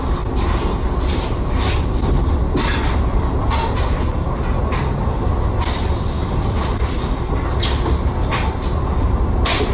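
Clothes rustling and brushing in short bursts as they are pulled out of a stacked dryer and handled, over a steady low machine rumble.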